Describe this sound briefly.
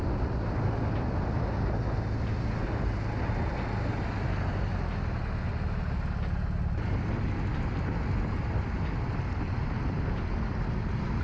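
BMW R 18 Transcontinental's 1,802 cc boxer twin running steadily at city cruising speed, mixed with wind and road noise.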